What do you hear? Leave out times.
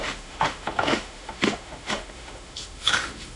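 Hard clear ice being bitten and chewed.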